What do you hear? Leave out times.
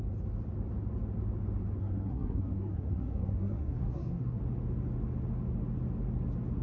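Car engine and tyre noise heard inside the cabin while driving on a snow-covered road.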